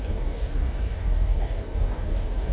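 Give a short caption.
Jeep driving on a gravel road, heard from inside the cabin: a steady low rumble of engine and tyres.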